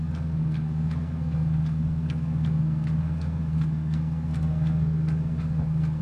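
A V10 engine running steadily in the background, with an even ticking about two to three times a second over its hum.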